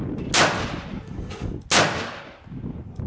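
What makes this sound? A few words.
revolver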